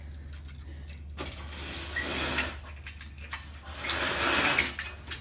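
Roller window blind being raised, its roller mechanism whirring and clicking in two spells, over a steady low hum.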